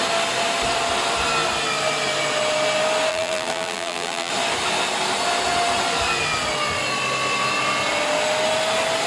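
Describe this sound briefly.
Electric meat grinder running steadily as it minces garlic cloves through the fine plate, its motor whine wavering slightly in pitch.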